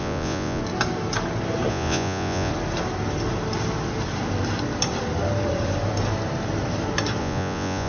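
Wooden chopsticks stirring and tossing shredded dried squid in a nonstick frying pan, clicking and tapping against the pan at irregular intervals over a steady low hum.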